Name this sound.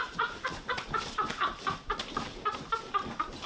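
laughter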